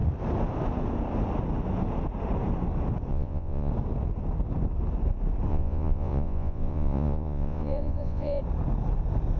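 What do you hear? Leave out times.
TVS Apache RR 310's single-cylinder 313 cc liquid-cooled engine running under way, heard from on the bike with heavy wind rush on the microphone.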